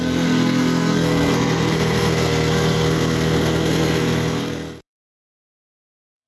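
Seven-horsepower longtail mud motor running steadily under way, pushing a jon boat along a river; the sound cuts off about five seconds in.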